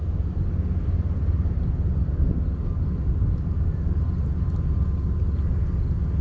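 A steady low rumble with no speech.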